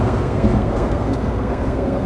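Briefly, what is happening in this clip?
Heavy diesel engines of a wheeled motor scraper and the crawler bulldozer pushing behind it, running steadily as they work through the soil.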